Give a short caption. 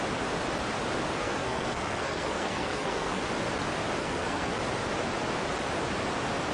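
A steady, even hiss of background noise, with no other sound standing out.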